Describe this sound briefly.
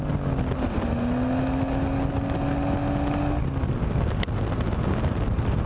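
Nissan Skyline R34 GTT's turbocharged RB25 straight-six heard at the exhaust tip: the revs sink slowly as the car coasts.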